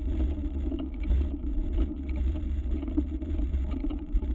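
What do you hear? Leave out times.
Mountain bike climbing a gravel track, heard through the rider's own camera microphone: a steady heavy rumble with frequent small clicks and rattles from the tyres on loose gravel and the bike's parts.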